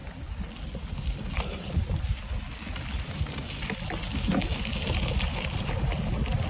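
Mountain bike rolling over a dirt trail: a steady rumble of tyres on the ground mixed with wind on the microphone, with a few sharp clicks and rattles about three and a half seconds in.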